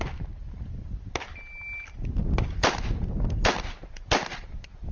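A shot-timer beep, then a string of several 9mm pistol shots about half a second apart from a CZ pistol whose trigger reset had just been greatly lengthened.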